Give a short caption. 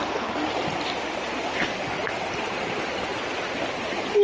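Shallow stream running steadily over stones, with two short, loud pitched sounds.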